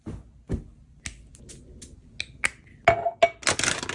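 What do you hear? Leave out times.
A run of close-up handling sounds: many separate clicks and taps of objects being moved and set down.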